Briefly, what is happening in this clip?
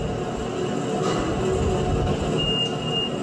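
Elevator car running between floors: a steady low rumble and rattle.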